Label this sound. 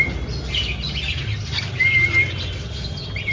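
cockatiel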